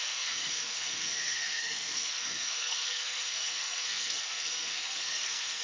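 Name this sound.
angle grinder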